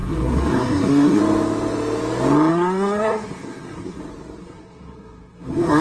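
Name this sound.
car exhaust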